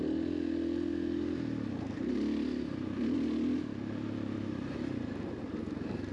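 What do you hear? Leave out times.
Dirt bike engine running on a trail ride, its note rising and falling with the throttle.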